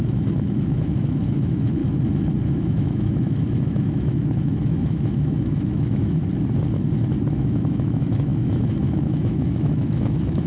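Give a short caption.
Boeing 777-300ER's GE90 engines at takeoff thrust, heard from inside the cabin during the takeoff roll as a loud, steady, deep rumble.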